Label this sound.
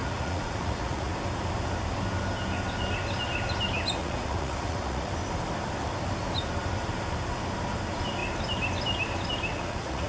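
bird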